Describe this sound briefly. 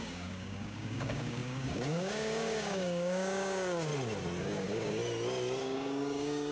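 Lancia Stratos rally car's engine blipped repeatedly at low speed. Each blip rises and falls in pitch, with a lumpy low-speed running note in between.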